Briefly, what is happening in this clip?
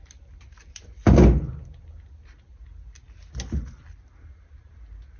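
A few short knocks and thuds of things being handled.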